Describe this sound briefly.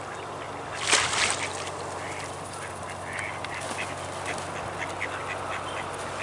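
Mallard ducks calling.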